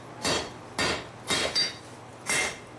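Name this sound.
hammer and anvil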